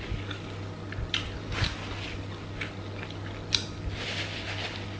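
Close-up chewing of fried chicken, with scattered small wet mouth clicks and smacks. Paper napkin rustling near the end, over a steady low hum.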